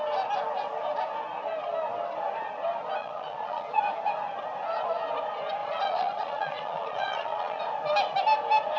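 A flock of swans calling all together, many overlapping honking calls in a continuous chorus, with a few louder calls near the end.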